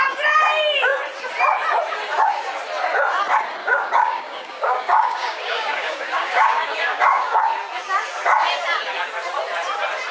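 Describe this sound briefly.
A small dog barking and yipping again and again while it runs an agility course, with a person's short called commands mixed in.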